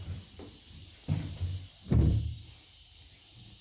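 Two dull knocks of kitchen handling, a soft one just over a second in and a louder, sharper one about two seconds in, with quiet between them.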